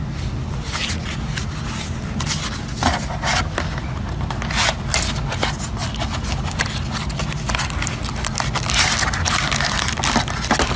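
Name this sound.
plastic bag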